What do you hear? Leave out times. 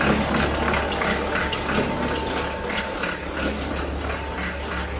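Oil expeller (screw press) running under load.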